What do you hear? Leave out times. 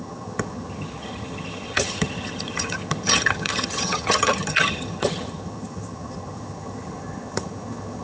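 Thin split kindling sticks clacking against one another as they are picked up and laid one by one on a small fire: about two dozen sharp wooden clicks at irregular intervals.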